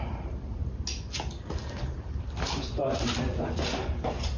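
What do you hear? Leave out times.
Scattered metallic clinks and clatter of hand tools being picked up and handled, with a few short muffled voice sounds in between, over a steady low hum.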